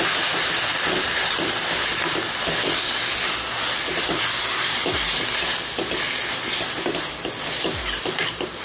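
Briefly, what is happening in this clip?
Onion-tomato masala with freshly added spice powders sizzling in oil in a stainless steel pan. A steel spatula stirs it, with frequent short scrapes and taps against the pan.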